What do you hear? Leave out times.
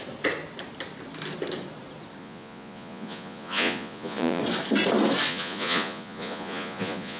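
Metal tools and sockets clinking and clattering as someone rummages through a tool chest for a socket.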